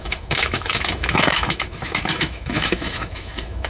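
Crinkling and crackling of a brown foil-laminate MRE pouch as a slab of breadsticks is slid out of it by hand. A string of light, uneven crackles, the loudest about one and a half seconds in, fading out in the last second or so.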